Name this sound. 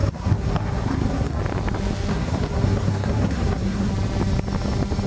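drone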